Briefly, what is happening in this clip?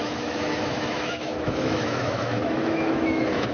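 Wheeled forestry harvester at work.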